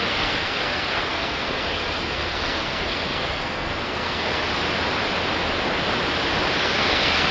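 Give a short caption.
Ocean surf breaking and washing up the shore.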